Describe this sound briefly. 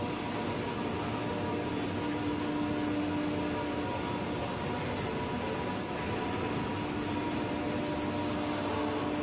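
Steady industrial machinery hum.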